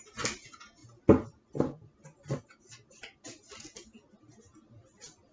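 A deck of tarot cards being shuffled by hand: a run of irregular soft card slaps and clicks, with two louder ones about a second and a half and one and a half seconds in.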